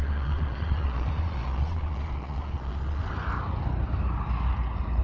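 Distant engine of a small single-engine propeller plane running on the airfield: a low, steady rumble.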